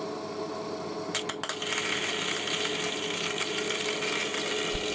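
Homemade resistor-capacitor EDM spark-eroding machine burning: a steady electrical hum with a fizzing crackle of sparks in the dielectric fluid, which thickens about two seconds in. There are a few sharp clicks about one and a half seconds in, and a low thump near the end.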